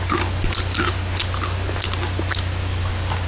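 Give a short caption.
Close-miked chewing and biting of fried chicken.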